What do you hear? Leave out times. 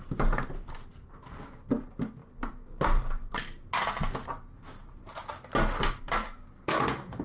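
Foil trading-card pack wrappers being torn open and crinkled, with cards handled, in a run of sharp crackles.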